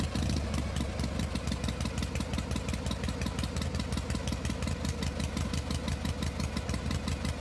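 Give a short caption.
Small single-cylinder stationary engine sound, running steadily with a fast, even putter.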